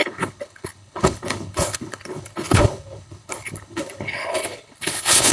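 Light handling noise: scattered soft clicks and rustles, with one sharp knock about two and a half seconds in and a short rustle near the end.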